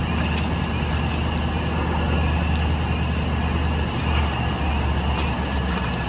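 A steady low, engine-like hum with no change in level, with a few faint, sharp crackles from a small wood campfire being fed sticks.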